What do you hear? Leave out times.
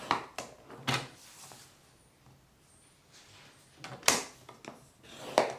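Fiskars paper trimmer's scoring carriage slid along its rail over cardstock, with about five sharp clacks as the card is turned and set against the trimmer for each score line.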